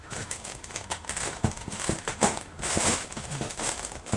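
Clear plastic packaging bag crinkling and rustling in irregular bursts as hands work it open, loudest about two and a half to three seconds in.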